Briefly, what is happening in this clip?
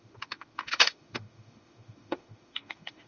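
Hard plastic clicks and knocks from a plastic drill tray and small bead containers being handled on a clear plastic storage box.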